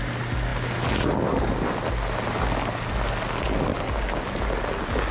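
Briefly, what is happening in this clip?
Steady rushing road and tyre noise of a Jeep Wrangler JKU Rubicon driving on a dirt trail.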